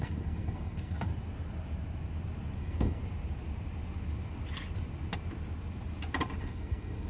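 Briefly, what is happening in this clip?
Steady low engine rumble from idling emergency vehicles, with faint voices in the background and a few short clicks.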